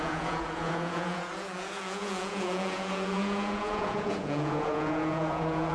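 Saloon race car engine running hard at steady revs through a corner. Its note breaks and changes pitch about four seconds in, with a short rush of noise as the car goes by.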